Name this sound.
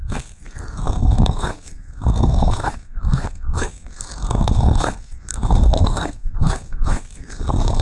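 ear massage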